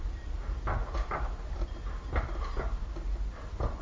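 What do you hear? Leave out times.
Alpine coaster sled running down its metal rail.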